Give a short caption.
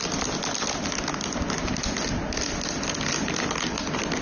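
Bubble wrap and plastic packaging crinkling as it is handled, in many small, irregular crackles.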